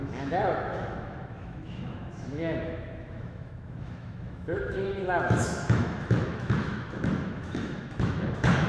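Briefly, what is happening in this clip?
Squash rallies on a hardwood court: a squash ball smacked by racquets and hitting the walls in quick runs of sharp hits, with short squeaks of court shoes on the wooden floor. There are pauses between the runs.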